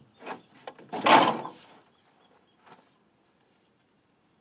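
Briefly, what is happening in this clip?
Nylon cast net with lead sinkers being handled and gathered in an aluminium boat: irregular rustling, scraping and jingling, with sharp knocks of the weights against the metal hull.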